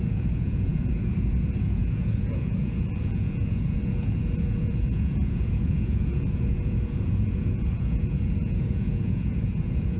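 Cabin noise of a Boeing 737-800 on approach, heard from a window seat over the wing: a steady low rumble of airflow and its CFM56-7B engines, with a faint steady hum above it.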